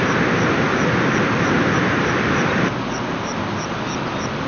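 Steady outdoor rushing noise with a faint high chirp repeating about three times a second. About two and a half seconds in, the rushing noise drops and becomes duller.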